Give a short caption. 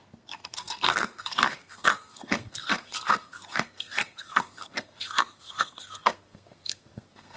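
Freezer frost being bitten and chewed close to the microphone: fast runs of crisp, crackling crunches, broken by a few short pauses.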